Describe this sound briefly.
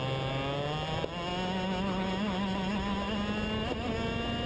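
125cc two-stroke TaG racing kart engine heard close up from the kart itself, revving up along the straights and dropping in pitch as the kart slows for corners, rising and falling several times.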